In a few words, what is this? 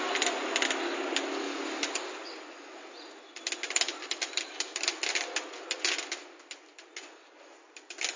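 falling seeds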